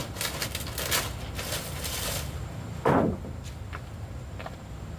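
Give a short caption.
Things being handled.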